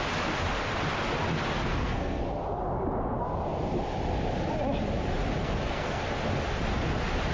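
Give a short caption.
Water rushing along a tube water slide under an inflatable family raft, a steady loud rushing noise.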